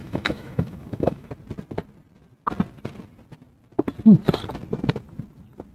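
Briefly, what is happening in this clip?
Close-up eating sounds: fried instant noodles slurped in off a spoon and fork and chewed, with short clinks and scrapes of the cutlery on a metal plate. The sounds come irregularly.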